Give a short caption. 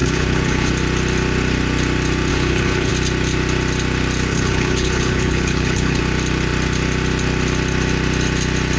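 Honda 8 hp generator engine running steadily.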